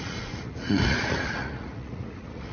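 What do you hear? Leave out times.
A sleeping man's breathing.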